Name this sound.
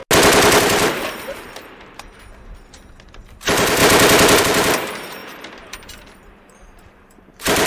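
machine gun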